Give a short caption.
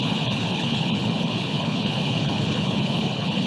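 Steady rushing noise of wind, rain and surf, unbroken and even in level throughout.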